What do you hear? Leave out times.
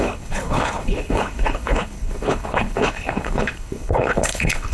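Close-miked eating of Hong Kong egg waffles: repeated bites and chewing, with many short crisp crunches.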